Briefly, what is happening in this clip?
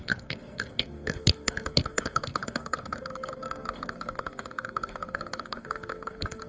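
Wet ASMR mouth sounds close to a microphone cupped in one hand.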